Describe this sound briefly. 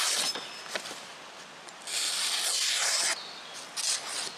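Old Hickory carbon-steel knife slicing a sheet of paper.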